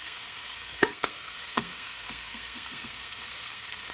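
Potato wedges deep-frying in hot oil in a cast-iron skillet: a steady sizzle, with three sharp clicks between one and two seconds in.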